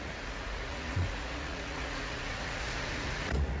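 A 2016 Jeep Grand Cherokee's 3.6-litre Pentastar V6 idling steadily just after a start-up. A short low thump comes about a second in and a louder knock about three and a half seconds in.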